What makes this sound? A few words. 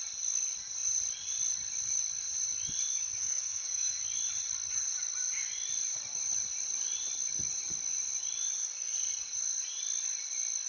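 insects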